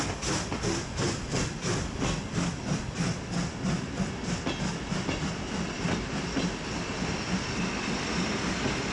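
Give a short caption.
Vintage passenger carriages rolling slowly past on the track, their wheels clacking over the rail joints.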